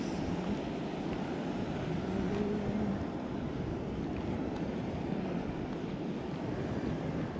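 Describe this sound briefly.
Steady rushing of surf breaking on a sandy beach, mixed with wind on the microphone.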